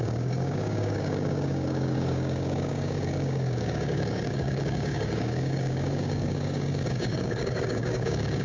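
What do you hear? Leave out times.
Pulling tractor's engine with twin upright exhaust stacks running at low speed, heard up close from on board.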